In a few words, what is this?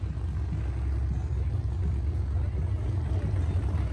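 car engine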